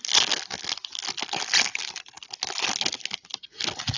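Foil wrapper of a Panini Donruss Optic football card pack being torn open and crinkled by hand: a dense crackling rustle that runs nearly throughout.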